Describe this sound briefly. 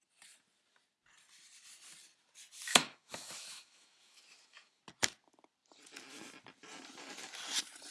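Irregular scratching, rustling and scuffing against cardboard, broken by several sharp knocks, as a cat shifts about inside a cardboard box.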